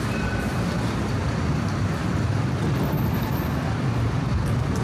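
Steady city street noise: a low rumble of road traffic with no single event standing out.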